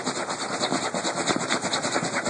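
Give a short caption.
Miniature pinscher digging at sheets and a pillow with its front paws.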